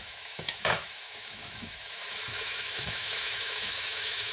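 Onion and ginger-garlic paste sizzling in hot oil in an aluminium pressure cooker, with one sharp knock of a metal spoon on the pot a little under a second in. The sizzle grows somewhat louder after about two seconds.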